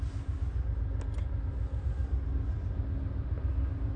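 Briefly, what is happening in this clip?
Distant diesel passenger train approaching, led by a GE P42DC locomotive: a steady low rumble that slowly grows louder.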